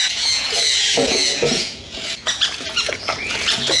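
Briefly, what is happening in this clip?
A flock of aviary parrots squawking and chattering together, a continuous high-pitched din, while water is stirred by hand in a plastic bucket.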